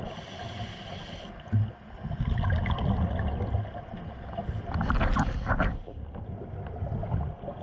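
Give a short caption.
Scuba diver breathing through a regulator underwater.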